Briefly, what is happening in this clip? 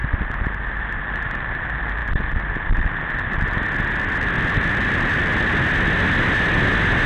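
Steady rush of motorcycle engine and wind noise picked up by a camera on the moving bike.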